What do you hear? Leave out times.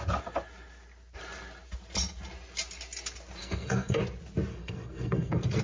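Parts of a bathroom sink pop-up drain being handled and fitted by hand, with clicks, clinks and knocks of metal and plastic.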